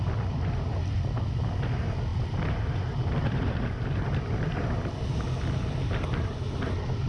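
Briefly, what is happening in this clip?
Heavy, steady wind rumble on a handlebar-mounted camera's microphone at about 47 km/h, with the engine of a small motorbike just ahead running steadily under it.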